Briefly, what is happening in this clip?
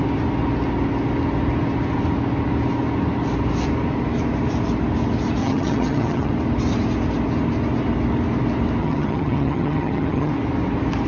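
Steady hum of a through-wall air conditioner running: a low drone with a faint whine over an even rushing noise, with a few faint ticks over it.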